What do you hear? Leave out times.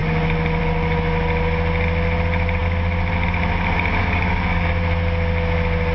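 Kolb ultralight aircraft's engine droning steadily in cruise flight, over a constant rush of airflow noise.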